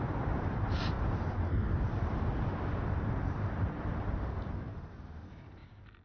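Steady city street noise of road traffic, with a short tick about a second in. It fades out over the last two seconds.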